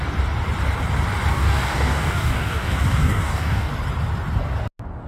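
Wind buffeting the microphone over waves washing on a beach, a steady rushing noise with a rumbling low end. Near the end it cuts out abruptly and a quieter steady background follows.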